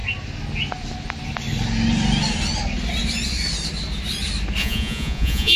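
Outdoor ambience: a steady low rumble with scattered faint chirps, and a short, loud, harsh call near the end.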